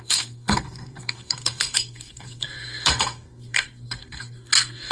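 Sharp, irregular plastic clicks and clacks as Beyblade spinning tops are handled, set down in and picked up out of a plastic Beyblade stadium.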